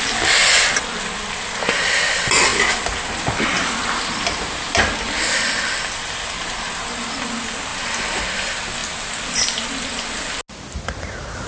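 Metal spoon scraping and tapping against a steel kadhai while cooked jackfruit is scooped out, a few faint scrapes and sharp clicks of metal on metal.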